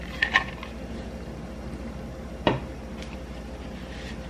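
A few light knocks of kitchenware, two close together about half a second in and one more near three seconds, over a steady low hum.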